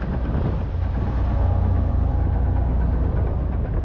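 Boat engine running with a steady low hum, with water rushing and splashing along the hull.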